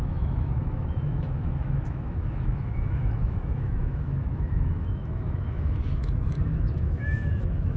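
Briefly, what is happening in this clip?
Cats meowing in drawn-out, falling calls.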